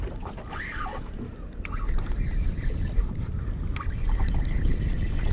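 Wind rumbling on the microphone over water noise around a small open fishing boat, with a few faint clicks.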